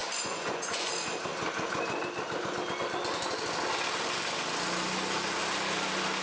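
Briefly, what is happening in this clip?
Honda 5 hp single-cylinder engine running, belt-driving a Fisher & Paykel Smart Drive washing-machine motor as a generator.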